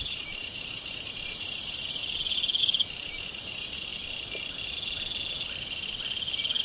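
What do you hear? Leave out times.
Crickets chirping at night.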